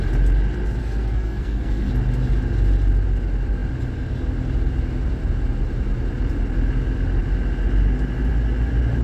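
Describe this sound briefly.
Steady low rumble of a car's engine and road noise heard from inside the cabin while crawling in a toll-road traffic jam.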